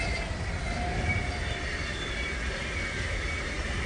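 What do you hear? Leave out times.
Freight train of covered hopper wagons passing close at speed.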